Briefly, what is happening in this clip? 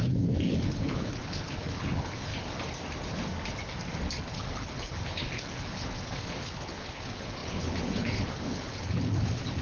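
Steady rain.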